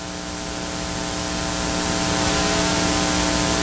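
Steady electrical mains hum with hiss, growing gradually louder over the first couple of seconds and then holding level.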